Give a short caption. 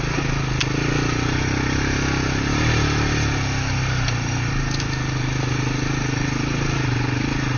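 Honda Recon 250 ATV's single-cylinder four-stroke engine running at low, steady revs while crawling along a rough trail.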